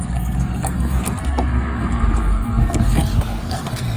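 A steady low rumble with faint scattered knocks as a child climbs in a plastic playground climber. A sharper click comes near the end.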